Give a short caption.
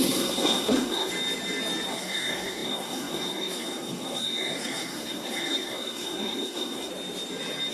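Spiral paper tube machine running.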